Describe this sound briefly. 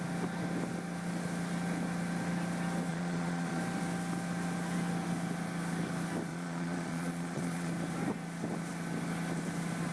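Parasail tow boat's engine running steadily at speed, a constant low hum, with rushing water from the wake and wind on the microphone.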